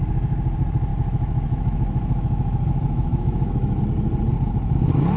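Sport motorcycle engine running steadily at low revs, its exhaust pulsing evenly.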